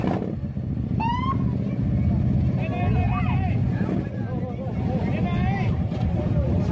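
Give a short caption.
Big V-twin touring motorcycle engine running with a low rumble that grows steadily louder, with crowd voices and shouts over it.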